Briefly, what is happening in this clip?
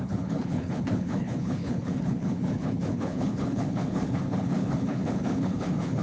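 Baldwin 2-10-0 steam locomotive No. 90 working hard as it picks up speed.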